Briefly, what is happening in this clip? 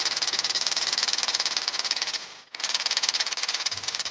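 Sandpaper rubbed by hand over a rusty metal plumb bob: fast back-and-forth scraping strokes in several bouts, with brief pauses between them.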